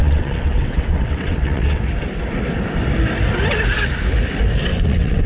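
Wind buffeting the microphone, with a radio-controlled speedboat's motor whine and hull spray passing close by about three and a half seconds in.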